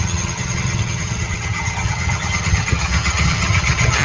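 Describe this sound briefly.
Honda CB450T Hawk's parallel-twin engine revved by hand again and again, its pitch rising and falling.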